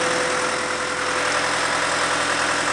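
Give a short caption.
Engine of a 22W cable tool drill rig running steadily at idle, with a few sharp clicks or knocks.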